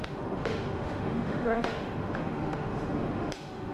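A few sharp clicks and taps as a charging cable's plug is handled and pushed into the socket of a power bank in a zip case, the loudest click near the end. A brief voice sound comes about halfway through.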